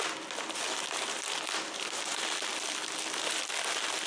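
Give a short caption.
Plastic postal mailer crinkling and crackling as it is handled and torn open by hand, with several sharper crackles and rips.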